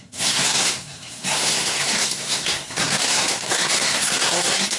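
Grocery bags rustling and crinkling in several bursts as items are dug out of them.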